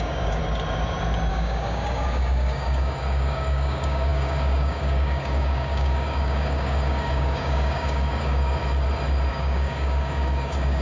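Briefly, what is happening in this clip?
Diesel-electric freight locomotives passing close by, engines running with a steady whine over the low rumble of the moving train.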